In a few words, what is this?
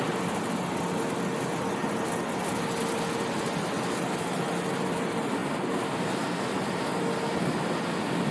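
metro train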